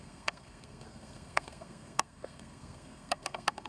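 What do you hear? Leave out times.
A horse whinnying.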